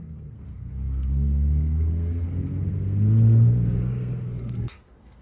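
Cummins diesel pickup engine pulling away and accelerating, its note climbing in pitch and growing louder, then cutting off suddenly about four and a half seconds in.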